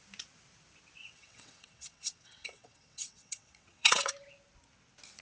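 Knife working a peeled cassava root over a metal pot: a run of short crisp scrapes and clicks, the loudest a longer scrape about four seconds in.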